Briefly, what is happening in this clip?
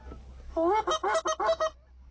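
Canada goose call blown from the hunting blind.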